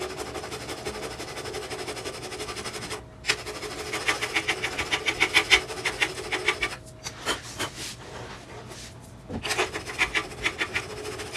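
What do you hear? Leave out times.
Hand file scraping back and forth over a solder patch on a stainless steel motorcycle muffler, smoothing the solder down. It comes in runs of quick strokes with a few short pauses.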